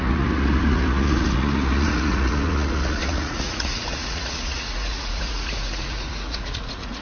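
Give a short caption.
Garden lawn sprinkler spraying a jet of water in a steady hiss.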